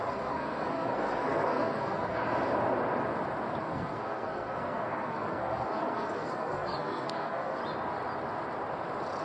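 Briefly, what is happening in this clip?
Jet engines of a four-engined Boeing 747-400 airliner on landing approach with its gear down, a steady rushing roar overhead that swells slightly a few times.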